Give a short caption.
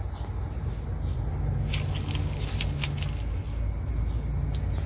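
Water from adjustable drippers on a pressurised drip-irrigation line spraying and pattering onto a wooden deck.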